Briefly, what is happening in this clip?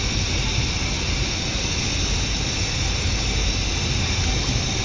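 Steady mechanical background drone, a low rumble with a faint high-pitched whine on top, unchanging throughout; any rubbing of the cloth-wrapped tool on the board is lost under it.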